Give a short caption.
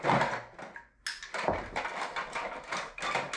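Irregular rustling, knocking and clattering of hand work with plumbing parts at the old drain pipes in an open wall cavity.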